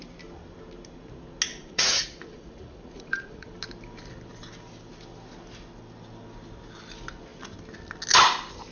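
Can of Coca-Cola being opened by its ring-pull tab: a few small clicks, a short loud hiss of escaping gas about two seconds in, and another hissing crack near the end as the tab is forced up.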